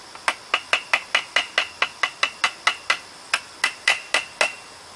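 Light, quick metal-on-metal taps, about five a second, of a screwdriver on the crankshaft end of a Stihl 032 AV chainsaw, working the woodruff key into its keyway. Each tap rings briefly; the tapping stops for a moment near the end and then starts again.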